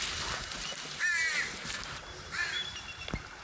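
A bird calling twice, about a second and a half apart, each call short and harsh, the second fainter than the first.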